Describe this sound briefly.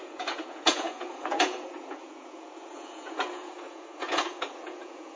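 JCB 3DX backhoe loader's diesel engine running steadily while the backhoe bucket digs and scrapes through stony soil.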